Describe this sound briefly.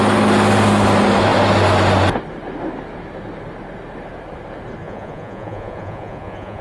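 Train passing close below on the railway.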